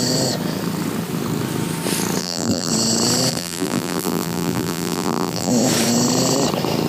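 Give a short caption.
Labrador making a purr-like rumbling in her throat, trying to imitate a cat purring.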